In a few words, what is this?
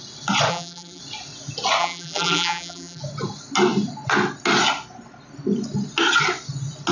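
frying pan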